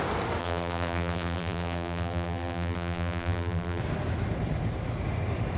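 Steady outdoor city ambience: a low, constant traffic rumble under an even hiss.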